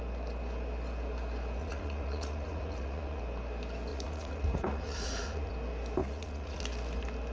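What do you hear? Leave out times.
A person chewing shrimp from a seafood boil.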